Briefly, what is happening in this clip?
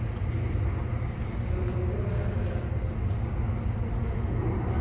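Low, steady rumble of an R160 subway train approaching through the tunnel.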